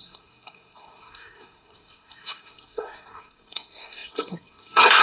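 Light clinks and ticks of a steel spoon against a steel bowl as puppies are fed, then near the end one loud, brief metallic clatter of a steel plate being lifted off a bowl.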